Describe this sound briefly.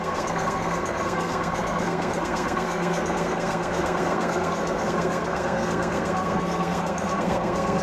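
Small stationary diesel engine running steadily with a fast, even beat, belt-driving a flywheel chaff cutter as it chops green fodder.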